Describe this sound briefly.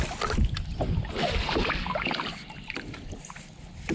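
Knocks, clicks and rustling of gear being handled aboard a fishing boat.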